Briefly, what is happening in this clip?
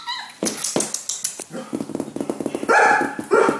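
Four-week-old Doberman pinscher puppies whining and yipping.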